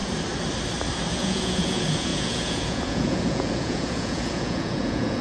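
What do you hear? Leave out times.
Steady hum and whir of a Saitama Railway subway train standing at an underground platform behind closed platform screen doors.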